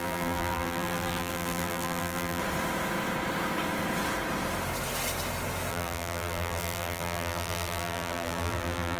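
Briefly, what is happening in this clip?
Fire engine running at a fire scene.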